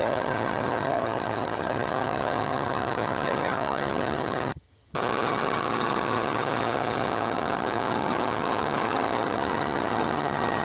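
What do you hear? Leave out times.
Heavy diesel machinery running: a truck and a front-end loader working at a steady low hum, broken by several short silent gaps where the recording cuts. Voices may be mixed in.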